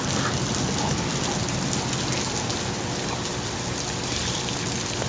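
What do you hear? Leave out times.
Garden hose spraying a steady stream of water that splashes onto the grass and plants, an even hiss.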